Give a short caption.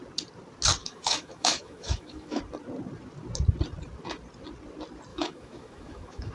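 Wet chewing and mouth clicks from eating a mouthful of rice and dal fry by hand, with squishing as fingers mix the rice and dal on a steel plate.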